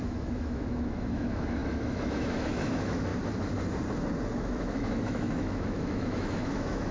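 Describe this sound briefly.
Double-stack freight train well cars rolling past close by: a loud, steady rumble of steel wheels on rail.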